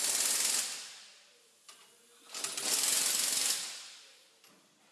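Impact wrench hammering in two bursts of about a second each, driving the screw of a strut spring compressor to compress a front-strut coil spring further.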